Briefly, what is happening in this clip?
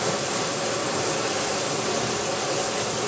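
Egg-and-flour-coated tilapia fillets sizzling in hot oil in a cast-iron skillet; the sizzle starts sharply as the first fillet goes into the pan and stays steady. A steady fan hum runs underneath.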